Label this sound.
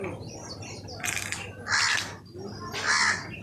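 crow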